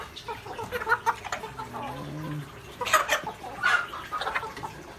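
A flock of native chickens clucking and calling in short, irregular bursts as they feed, with a couple of louder, sharper bursts about three and four seconds in.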